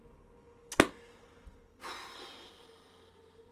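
A single sharp click about a second in, then a short breathy sigh that fades.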